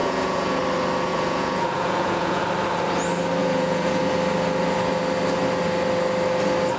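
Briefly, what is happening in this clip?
Hydraulic press's pump motor running under load as the ram presses down on plywood: a loud, steady hum made of several tones at once.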